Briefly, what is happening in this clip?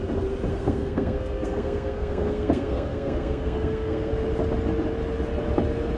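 Toei 5300-series train's Mitsubishi GTO-VVVF inverter and traction motors whining, the tone climbing slowly and steadily in pitch as the train gathers speed. Under it are the steady rumble of the car and the clack of wheels over rail joints.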